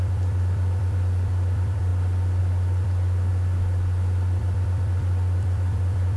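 Steady low hum with a faint hiss behind it, unchanging throughout, and a few faint clicks near the end.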